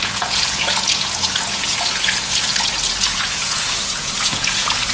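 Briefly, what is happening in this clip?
Water from a backwash sink's handheld sprayer running steadily over a man's lathered, shaved head and splashing into the basin with scattered drips, as the lather is rinsed off.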